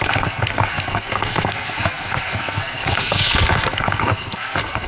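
Bike rattling and jolting over a rough, rutted grass trail, a dense run of small knocks and clicks, with a brief hiss a little past halfway.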